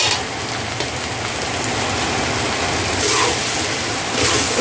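Fried rice sizzling in a steel wok while a metal spatula stirs it, with a sharp clink shortly after the start and several louder scrapes of the spatula across the pan in the second half, over a steady low hum.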